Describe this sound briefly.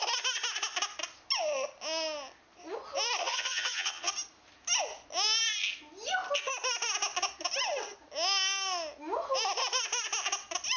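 A 6½-month-old baby girl laughing hard in repeated bursts, some rising into high-pitched squeals, excited by a game of peek-a-boo.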